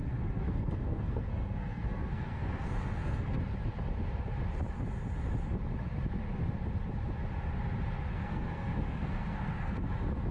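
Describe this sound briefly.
Steady wind buffeting the microphone of a camera on a road bike ridden at race speed: a continuous low rumble of rushing air with road and drivetrain noise beneath it.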